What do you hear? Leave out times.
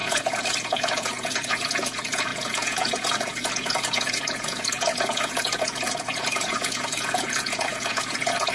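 Aquarium air stone bubbling: a steady stream of air bubbles rising and breaking at the water surface, a continuous watery fizz with many tiny pops.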